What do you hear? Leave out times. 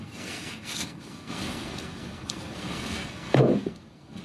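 Tent fabric rustling and tent poles being handled as a tent is put up inside a van.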